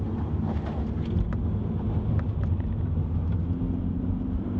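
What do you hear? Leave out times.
BMW 118d's four-cylinder diesel engine under way at track speed, heard from inside the cabin, its pitch climbing and dropping back several times, over heavy road and wind noise.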